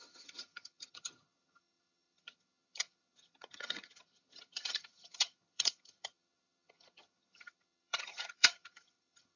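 A plastic packaging pouch crinkling and rustling as it is handled, with irregular crackles and sharp snaps, the sharpest about five and a half and eight and a half seconds in.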